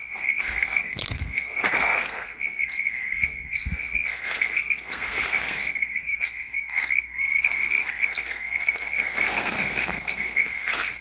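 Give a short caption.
A dense chorus of frogs calling from all directions, merging into a continuous trilling drone.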